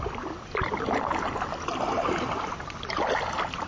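Kayak paddle strokes: the blade dipping and splashing in the river water, with drips running off it, in uneven clusters.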